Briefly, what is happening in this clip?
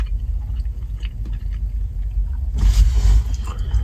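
A person chewing a mouthful of breakfast taco made of egg frittata and hash brown in a tortilla, with small wet mouth clicks over a steady low cabin rumble.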